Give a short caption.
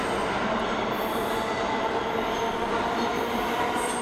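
Kawasaki R211A subway train pulling into a station and braking: loud steady wheel and rail noise with the motors' layered whine gliding downward as it slows.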